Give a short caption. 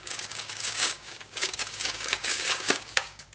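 Grey plastic poly mailer bag crinkling and rustling in irregular crackles as it is pulled open and torn by hand.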